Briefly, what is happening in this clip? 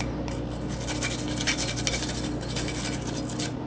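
Cleaning brush scrubbing the inside of a Glock 19X pistol slide in rapid back-and-forth strokes, working loose carbon fouling.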